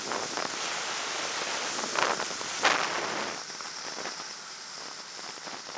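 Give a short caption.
Steady rushing wind noise on the microphone of a camera on a moving Ski-Doo snowmobile, mixed with the machine's running noise.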